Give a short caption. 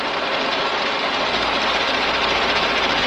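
Milling machine running with an end mill cutting a step into a metal workpiece: a steady, dense cutting noise.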